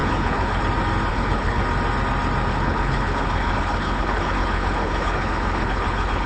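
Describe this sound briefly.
Heavy tow truck's diesel engine running steadily, with a steady high whine over the low engine hum.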